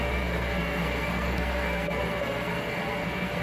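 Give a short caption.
Ward 2A capstan lathe running with a steady hum, broken by sharp metal clanks as tooling and the turret are worked.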